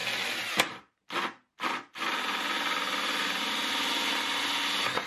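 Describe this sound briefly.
Cordless drill driving a hole saw through the wall of a plastic bucket.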